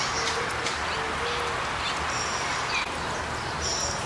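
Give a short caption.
Garden birds chirping on and off over steady outdoor background noise.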